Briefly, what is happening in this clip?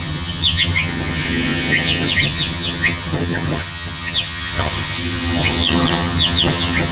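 Silkie chicks peeping: many short, high, falling chirps, singly and in quick runs, under the silkie hen's low clucking.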